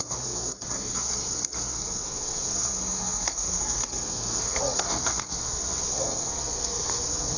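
Diced ham and bacon frying in oil in a wok: a steady, high sizzling hiss, broken by a few very brief gaps.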